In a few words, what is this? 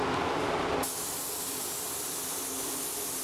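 spray gun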